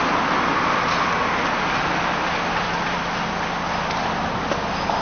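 Steady outdoor background noise of distant road traffic, with a faint steady low hum underneath.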